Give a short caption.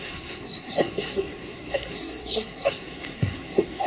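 A Doberman and a wolf pup at play: short high-pitched whimpers and squeaks come scattered through, over scuffling and sharp knocks.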